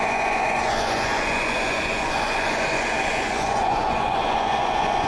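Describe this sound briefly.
Handheld hair dryer running steadily on wet acrylic paint, a constant blowing rush with a thin high whine, its level dipping slightly now and then as it is moved over the canvas.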